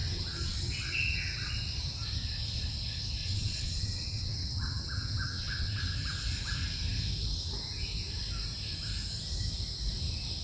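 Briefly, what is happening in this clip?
Forest ambience: a steady high-pitched insect drone.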